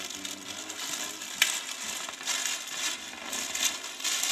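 Rustling and crinkling of gift packaging and a plastic bag being handled as presents are unpacked, with a sharp crackle about one and a half seconds in.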